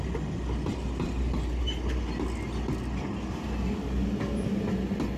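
Railroad passenger coaches rolling past at close range: irregular wheel clacks, as over rail joints, over a steady low rumble.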